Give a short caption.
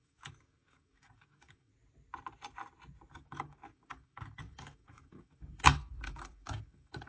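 RAM sticks being handled and seated in the memory slots of a small desktop PC: bursts of small plastic-and-metal clicks and knocks.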